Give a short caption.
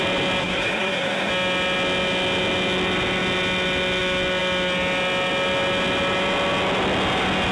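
Motor and propeller of a Dragonfly RC model plane heard from its own wing-mounted camera in flight: a loud, steady multi-toned drone with wind rush.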